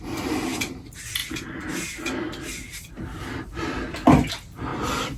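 Safety razor strokes scraping through lather and stubble during a second shaving pass, a string of short, faint scrapes, with one brief louder sound about three and a half seconds in.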